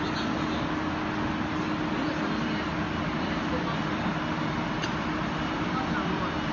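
Insulation foam sheet cutting machine running: a steady mechanical noise with a constant hum.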